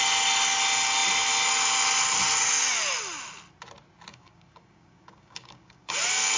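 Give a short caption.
Cordless drill-driver backing out the mounting screws of a wall dimmer switch: two runs of steady motor whine.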